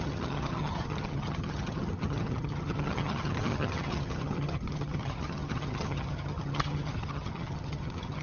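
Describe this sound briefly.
Wind rumbling on the microphone, with indistinct voices and a few sharp knocks of a volleyball being played.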